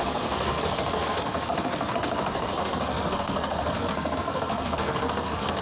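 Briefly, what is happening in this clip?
Standard TSC-513 combine harvester, powered by a John Deere 5310 tractor's diesel engine, working through a rice crop. The engine runs steadily under load, mixed with a rapid, even mechanical clatter from the turning header reel and its belt and chain drives.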